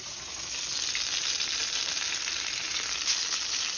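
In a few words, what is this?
frying pan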